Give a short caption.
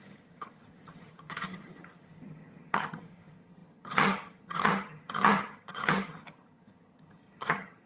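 Kitchen knife slicing a red onion on a cutting board.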